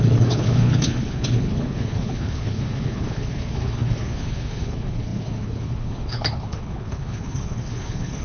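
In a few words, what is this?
rumble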